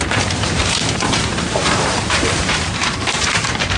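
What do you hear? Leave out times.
Irregular light clicks and rustles of small objects being handled and moved about, over a faint room background.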